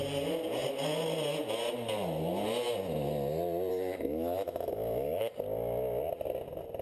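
KTM enduro dirt bike engine revving up and down as the throttle is blipped on and off over a rough forest trail, fading near the end.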